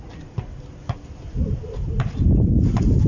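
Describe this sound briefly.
A basketball on an outdoor hoop and a hard dirt court.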